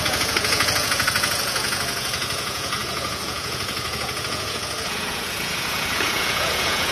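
Engine of heavy machinery running steadily, with a fast, even throb.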